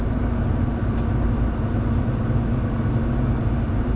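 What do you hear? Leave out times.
Inside a semi truck's cab on the move: the diesel engine running steadily under a heavy, constant road rumble.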